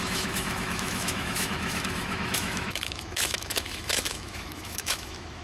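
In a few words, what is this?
motor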